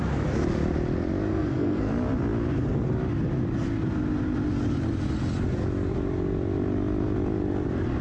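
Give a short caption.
Motocross bike engine running hard under acceleration, its pitch rising and falling with the throttle and gear changes, heard close up from a helmet-mounted camera.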